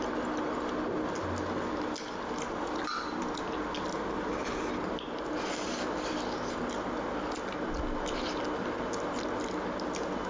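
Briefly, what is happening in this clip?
Wet food and mouth sounds of eating rice with chicken curry, with scattered small clicks, over a steady background hiss.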